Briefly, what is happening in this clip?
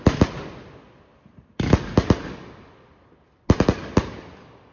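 Aerial fireworks bursting overhead.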